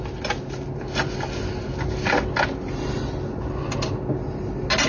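A few sharp metallic clicks and clacks as hands work the latch of the A320 crew oxygen cylinder's mounting clamp strap, the loudest a little past two seconds in and near the end, over a faint steady hum.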